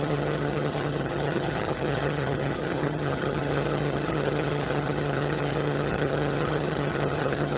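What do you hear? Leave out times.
Motorcycle engine running steadily while riding.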